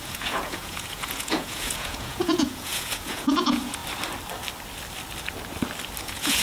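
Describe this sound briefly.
Newborn Nigerian Dwarf goat kids and their doe bleating: repeated short calls, some high-pitched and some lower and softer.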